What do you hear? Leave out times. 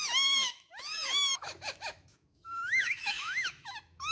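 Indian ringneck parakeets chattering: a busy string of short chirps and whistles that sweep up and down in pitch, broken by brief pauses.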